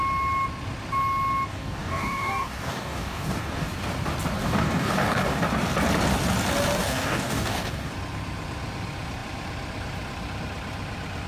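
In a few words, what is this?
truck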